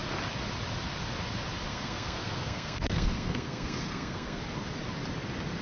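Steady hiss of rain falling in the open, with wind on the microphone. A brief low thump comes about halfway through.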